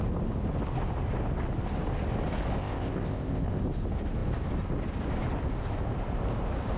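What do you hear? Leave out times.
Wind buffeting the microphone over the steady rumble of a vehicle driving on a gravel road.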